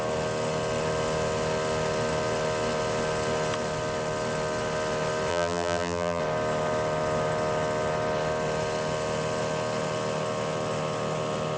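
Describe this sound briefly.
Motorboat engine running steadily at an even speed, a constant drone with no pauses.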